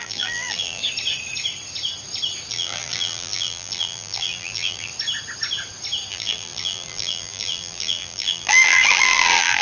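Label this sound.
rooster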